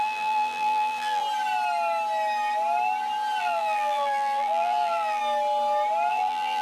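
A table-mounted router runs with a steady high whine. From about a second in, a second tone sags in pitch and recovers several times as the board is fed past the bit, the motor bogging under the cutting load, and it climbs back toward full speed near the end.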